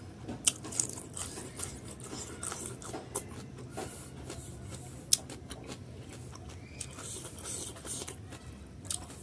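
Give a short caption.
Close-up mouth sounds of a man chewing rice and boiled pork fat eaten by hand, with scattered sharp clicks.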